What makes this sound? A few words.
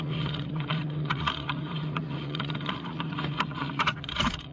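branches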